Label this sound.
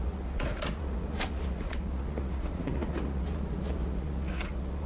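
clicks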